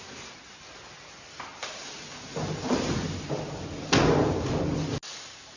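Packaging being pulled off a new refrigerator: the cardboard carton scraping and the plastic wrap crinkling. It starts about halfway through, gets loudest near the end and cuts off suddenly, after a couple of light knocks.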